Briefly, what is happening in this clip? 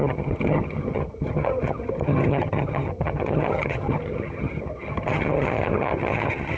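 Phone handling noise.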